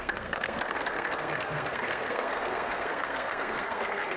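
Audience applauding: many people clapping at once. The clapping starts suddenly and keeps a steady level.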